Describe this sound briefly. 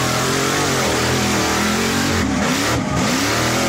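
Jeep-bodied mud-bog truck's engine revving hard at full throttle as the truck churns through a deep mud pit.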